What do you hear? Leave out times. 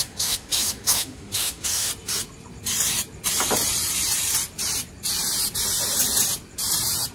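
Hand-held sprayer squirting foaming cleaner over a car's engine bay.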